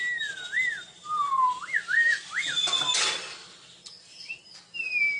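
Whistling: one clear tone that slides up and down in short wavering phrases, then a long, slowly falling note near the end. A brief rustling noise comes about halfway through.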